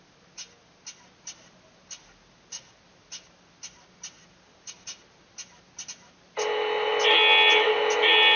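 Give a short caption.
Sound decoder of an MTH HO-scale SD70ACe model locomotive playing its extended engine start-up sequence through the model's speaker. First comes a run of sharp clicks at uneven spacing.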